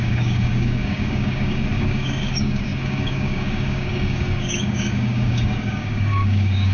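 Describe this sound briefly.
Stock-car-style race car engine heard from inside the cockpit at racing speed. Its pitch climbs and falls again several times as the car accelerates and lifts around the short oval.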